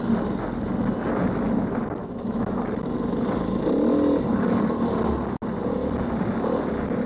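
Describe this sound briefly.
Dirt bike engine heard from onboard while riding a dirt trail.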